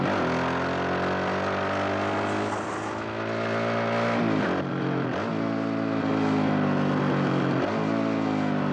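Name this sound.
motorcycle engine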